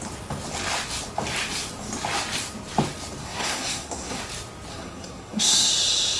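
Hands kneading and squeezing raw ground pork and minced vegetable filling in a stainless steel bowl: soft, wet squishing strokes, irregular and faint. Near the end a short, louder hiss starts suddenly and fades out within about a second.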